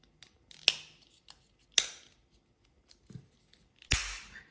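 Sharp plastic clicks of a Lexus smart key fob's cover being snapped back into place: four separate clicks about a second apart, the loudest near the end with a dull knock.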